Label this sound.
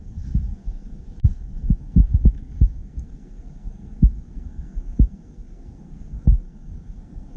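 handling noise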